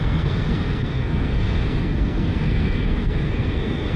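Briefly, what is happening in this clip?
Kinze-repowered John Deere 8970 four-wheel-drive tractor's diesel engine working under load as it pulls a moldboard plow through the soil.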